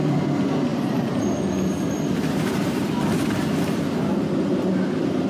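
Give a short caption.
Cabin sound aboard a 2009 Orion VII NG diesel-electric hybrid city bus under way.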